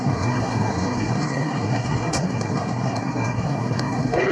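Steady engine and road noise heard from inside a moving intercity coach, with a brief loud horn blast near the end.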